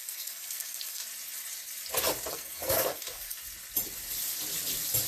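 Ground chicken sizzling in a frying pan, with a run of knocks and scrapes of a utensil in the pan starting about two seconds in.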